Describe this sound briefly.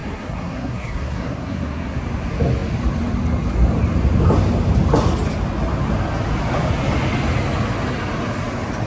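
Road traffic noise from passing vehicles.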